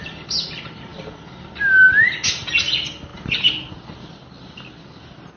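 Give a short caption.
Caged ringneck parakeets chattering: many short, sharp chirps and clicks.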